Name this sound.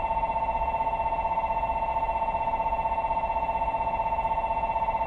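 departure bell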